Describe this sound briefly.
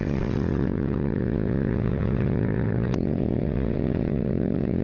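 Motorcycle engine running under way uphill. Its pitch holds steady.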